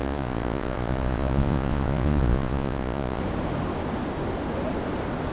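Steady rushing of whitewater river water.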